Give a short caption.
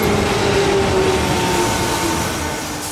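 Sanyo Electric Railway electric trains running into a station.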